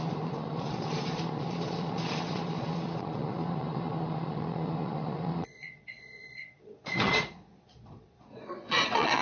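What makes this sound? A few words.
microwave oven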